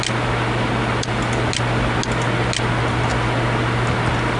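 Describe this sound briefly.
Computer keyboard and mouse clicks: a few faint clusters of keystrokes.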